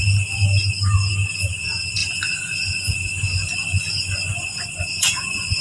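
Steady, unbroken chorus of night insects such as crickets chirring in several high bands, with faint small clicks of eating at the table and one sharp click about five seconds in.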